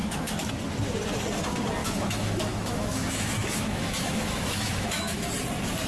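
Metal spatula clacking and scraping on a steel teppanyaki griddle as a hibachi chef chops and spreads rice for fried rice, many quick irregular clinks over a steady low hum, with diners chattering.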